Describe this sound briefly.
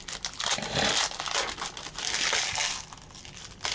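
Foil wrappers of Panini Playoff Football card packs crinkling and tearing as the packs are ripped open and the cards pulled out.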